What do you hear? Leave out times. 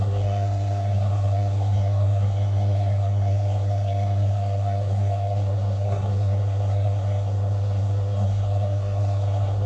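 Beko Aquatech front-loading washing machine running, its drum spinning with a steady, even hum.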